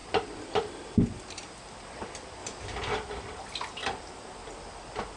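Hot glass canning jars being lifted from a water-bath canner and set down on a towel: scattered light clicks and knocks with water dripping, and one loud low thump about a second in.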